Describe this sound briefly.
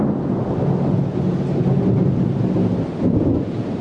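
Thunder over steady rain.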